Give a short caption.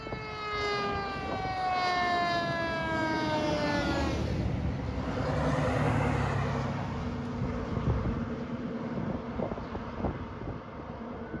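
Fire engines passing on an emergency run with sirens sounding.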